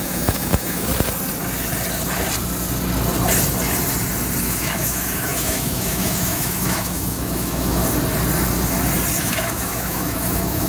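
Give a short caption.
Waterjet Italia DX 510-5X CNC waterjet cutting sheet stock: the high-pressure water jet hisses steadily as the head moves, over a steady low hum.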